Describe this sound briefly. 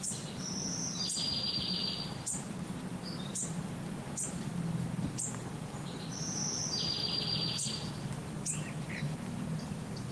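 Bird calls.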